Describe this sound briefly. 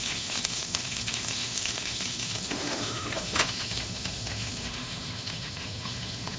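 Pork belly slices sizzling and spitting in a stainless steel tray in a wood-burning camp stove's oven drawer, a steady crackling hiss. Scattered clicks run through it.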